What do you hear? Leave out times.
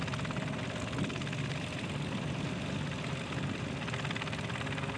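Several small kit helicopters running and departing, a steady mix of engine and rotor noise.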